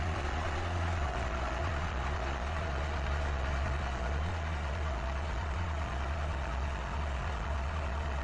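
Farm tractor's engine running steadily under load as it pulls a moldboard plough through the soil.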